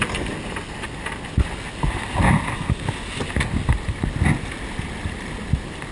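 Sailing yacht under way at sea: wind and water rushing past, with irregular low thumps and knocks, the sharpest about one and a half seconds in.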